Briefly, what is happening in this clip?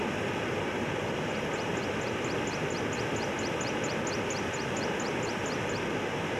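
Water running over a low river causeway, a steady rushing.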